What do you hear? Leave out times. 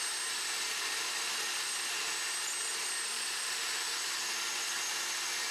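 Power drill with a small twist bit drilling into a broken steel exhaust stud in a cast-iron exhaust manifold.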